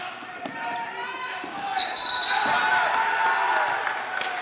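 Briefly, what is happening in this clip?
A basketball bouncing on a hardwood gym court, with players' and spectators' voices calling out in the hall.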